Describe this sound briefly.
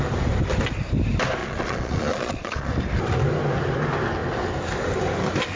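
Skateboard wheels rolling over asphalt and concrete sidewalk with a steady rumble, broken by several sharp clacks of the board.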